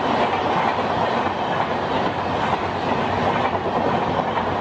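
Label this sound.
train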